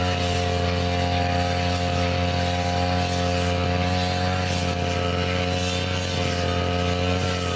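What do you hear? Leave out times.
Backpack brush cutter's small engine running steadily at high revs as it cuts tall grass, its pitch wavering slightly now and then under the load.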